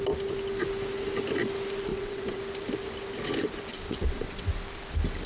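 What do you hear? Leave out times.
Underwater sound through a camera's housing.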